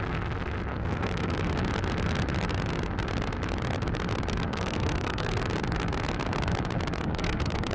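Falcon 9 first stage's nine Merlin engines heard from the ground during ascent: a steady, loud rumble with a dense crackle running through it.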